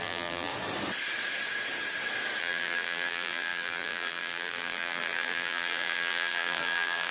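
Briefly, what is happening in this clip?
F-16 jet engine idling on the ramp: a steady, high-pitched whine over a loud hiss.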